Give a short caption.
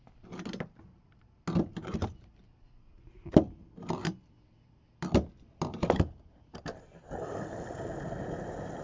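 Gas pump fill-up: a string of short clicks and clunks.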